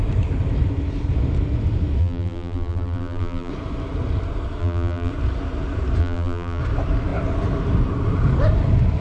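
Steady low wind rumble on a handlebar-mounted action camera's microphone as a mountain bike rolls fast down an asphalt road.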